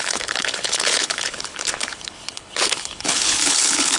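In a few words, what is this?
plastic bag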